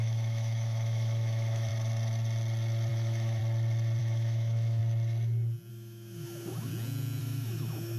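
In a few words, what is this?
CNC spindle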